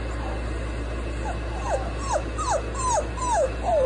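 Puppy whining: a run of about seven short whines, each sliding down in pitch, about two or three a second, starting about one and a half seconds in.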